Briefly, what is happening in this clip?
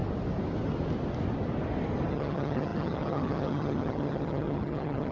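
Steady rushing noise of sea surf on a beach, mixed with wind on the microphone.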